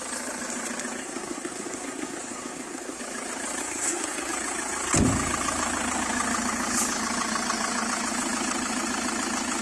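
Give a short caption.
Opel Astra H's 1.9 CDTI four-cylinder common-rail diesel idling steadily, with several sharp knocks over it.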